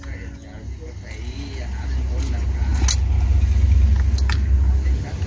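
Sharp metal clicks, four in all, as slip-joint pliers press and lever a steel snap ring into its groove on a starter motor's armature shaft. Under them a low rumble swells through the middle and eases near the end.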